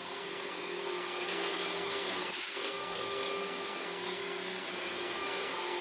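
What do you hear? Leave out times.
Riccar 100 bagged upright vacuum cleaner running over carpet: a steady motor hum with a higher whine on top, under a rush of air that swells and eases now and then.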